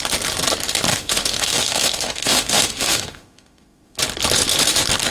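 Plastic snack wrapper crinkling loudly as it is handled and torn open, with many quick crackles. There is a short gap of silence a little past the middle.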